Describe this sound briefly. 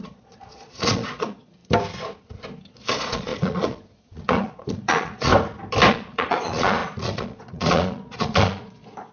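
Chef's knife chopping onion on a plastic cutting board.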